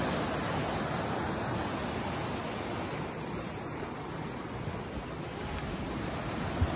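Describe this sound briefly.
Sea waves surging and breaking against a concrete seawall: a steady wash of surf, with two brief low thumps.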